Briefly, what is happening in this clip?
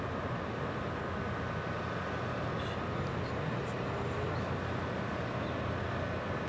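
Steady engine drone of the passing container ship and its escort tug, a low hum over outdoor noise.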